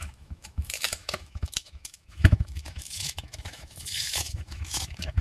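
Tape being peeled off a cast block of epoxy resin and wood, crackling and clicking as it lifts, with two longer ripping pulls in the second half and a thump from handling the block about two seconds in.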